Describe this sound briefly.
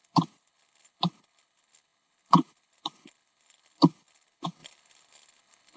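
Computer mouse clicking as tiles are picked up and dropped.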